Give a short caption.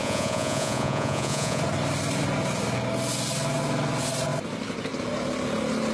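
Long-handled brooms scraping across a paved road in repeated rasping strokes.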